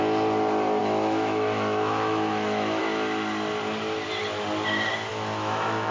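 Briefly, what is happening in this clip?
Drift cars sliding with engines held at high revs and tyres squealing.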